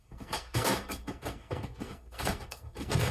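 Handling noises on a desk: a string of knocks, taps and rustles as stationery is picked up and moved about, with the loudest knock about half a second in.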